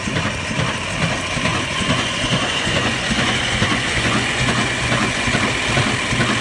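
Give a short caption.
Old 22 HP stationary diesel engine with a heavy flywheel running steadily, with an even, rapid beat.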